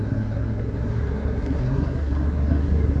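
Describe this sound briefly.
Yamaha Ténéré 700 parallel-twin engine pulling a motorcycle along a sandy dirt track.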